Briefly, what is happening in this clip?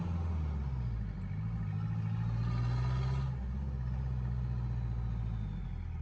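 Turbo diesel engine of a diesel-swapped Mazda B3000 pickup, heard from inside the cab while driving: the engine rises in pitch under acceleration and drops back several times, with steadier stretches of running between.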